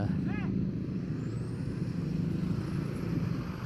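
A Hino dump truck's diesel engine running steadily as the truck passes close by.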